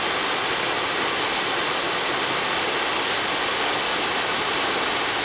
眉溪, 觀音瀑布, 蜈蚣里Puli Township - waterfalls
waterfalls
Zoom H2n MS+XY +Sptial Audio
Puli Township, Nantou County, Taiwan, 13 December